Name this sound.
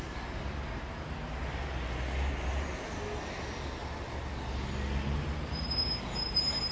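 traffic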